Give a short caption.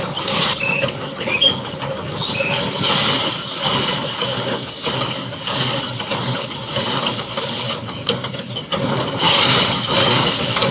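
Rice drum thresher running with a steady mechanical clatter as sheaves of rice are held against its spinning drum to strip the grain.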